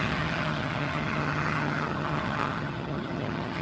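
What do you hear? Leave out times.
BNSF SD70ACe diesel-electric locomotive (EMD two-stroke V16) running steadily as the rear distributed-power unit of a loaded coal train, with wheel-on-rail noise from the passing hopper cars.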